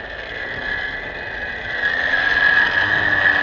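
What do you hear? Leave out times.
Zip-line trolley pulleys running along the steel cable.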